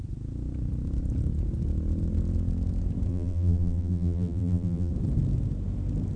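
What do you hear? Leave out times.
Yamaha XT 350's single-cylinder four-stroke engine running under way, heard from on board.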